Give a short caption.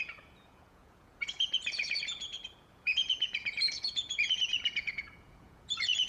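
Bald eagle calling repeatedly.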